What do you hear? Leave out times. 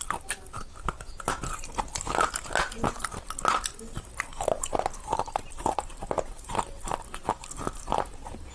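A person biting and chewing something crunchy close to a clip-on microphone.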